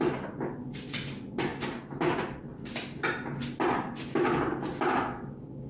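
Fresh flower stems being cut on a wooden cutting board: an uneven run of sharp cracks and knocks, about two or three a second.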